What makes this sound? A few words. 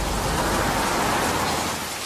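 rain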